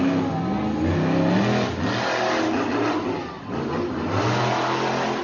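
Monster truck engine revving hard, its pitch climbing and falling several times as the throttle is worked, with a short drop in loudness about two-thirds of the way through.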